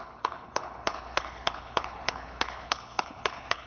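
One person clapping slowly and steadily, about three claps a second, each clap trailing a short echo as in a large empty hall.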